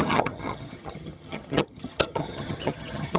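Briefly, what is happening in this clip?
Plastic interior trim panel being pried off its retaining clips with a screwdriver: irregular clicks, knocks and scraping of plastic as the clips are worked loose.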